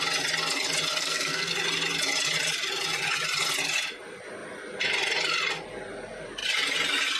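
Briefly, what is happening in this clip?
A gouge cutting a spinning wooden bowl on a wood lathe, a steady scraping hiss of shavings coming off over the lathe's low motor hum.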